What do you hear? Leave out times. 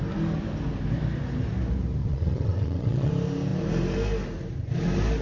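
Side-by-side UTV engines revving as the machines climb a sandy trail past close by, the pitch rising and falling with the throttle.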